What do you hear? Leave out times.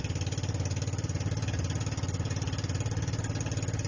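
Engine of a motorized bangka (outrigger boat) running steadily at cruising speed, a continuous low drone.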